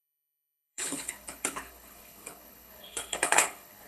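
Silent for the first second, then scattered light clicks and metallic knocks as hands handle fabric and the metal parts of a sewing machine, loudest about three and a half seconds in; the machine is not sewing.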